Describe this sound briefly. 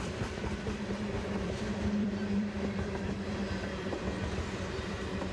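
Loaded coal hopper cars of a freight train rolling past, a steady loud rumble of steel wheels on the rails.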